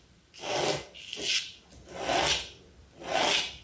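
Pencil rasping across drawing paper in about five strokes, each about half a second long and roughly a second apart.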